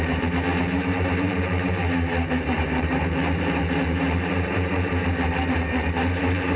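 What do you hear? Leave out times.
Quadcopter's electric motors and propellers buzzing steadily, heard close up from on board.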